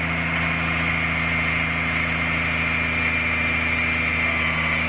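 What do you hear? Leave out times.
Diesel engine of a 1997 Ford 9500 boom truck, a Caterpillar, idling steadily, with a steady high whine over the engine note.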